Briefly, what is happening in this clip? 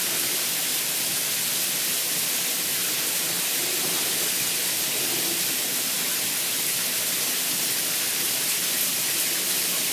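Running shower spray: a steady hiss of water pouring onto tiled walls.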